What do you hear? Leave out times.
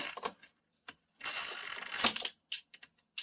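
A curtain being drawn aside along its rod.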